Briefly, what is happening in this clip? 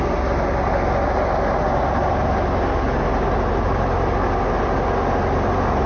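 Wheat thresher running while sheaves of wheat are fed into it: a loud, steady mechanical din with a low engine hum beneath.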